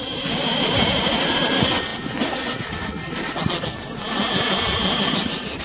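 Steady hiss and rumble of surface noise from an old shellac 78 rpm record being played, swelling and fading about every two seconds.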